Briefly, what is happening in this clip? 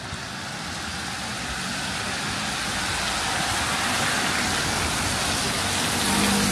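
A road vehicle driving past.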